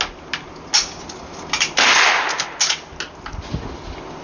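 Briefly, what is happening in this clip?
.22 rifle firing repeatedly at steel targets.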